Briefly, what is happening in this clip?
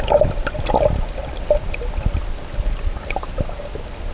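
Underwater ambience picked up by a submerged camera: a muffled, low rumble of water with many short clicks and pops throughout.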